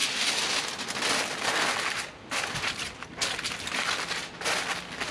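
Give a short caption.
Aluminium foil crinkling and crumpling as it is folded and crimped around a rack of ribs.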